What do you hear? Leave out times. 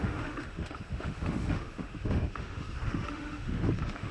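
Wind buffeting the microphone in irregular gusts, over a rough rumbling and rattling of movement.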